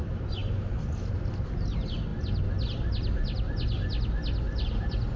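A songbird singing: a single chirp about half a second in, then a run of quick down-slurred notes, about four a second, lasting about three seconds. A steady low rumble of outdoor background noise lies underneath.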